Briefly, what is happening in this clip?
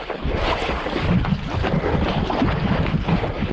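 Wind buffeting the microphone in gusts, over the wash of lake water.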